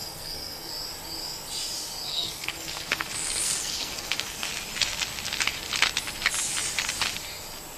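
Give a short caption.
Tropical forest ambience: many small creatures give high, rapidly repeated chirping calls.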